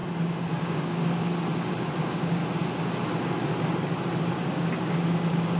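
Steady low mechanical hum over a constant noise background.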